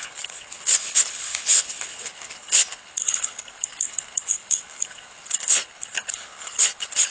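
Hex key clicking against a grub screw in an antenna base as the screw is tightened, a quick run of small sharp clicks about halfway through, with a few scattered ticks of handling around them.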